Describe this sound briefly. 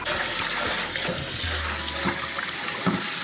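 Beef broth pouring from a large stainless stockpot through a metal strainer into a pot, a steady gush of liquid.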